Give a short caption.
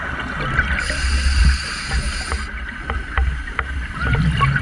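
A scuba diver breathing through a regulator underwater.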